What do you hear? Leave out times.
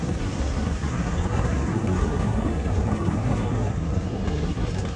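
Go-kart engine running at racing speed, heard from the driver's seat.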